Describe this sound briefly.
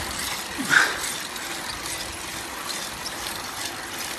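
Steady rolling noise of a mountain bike on pavement, with a hiss of wind and tyres and small rattles.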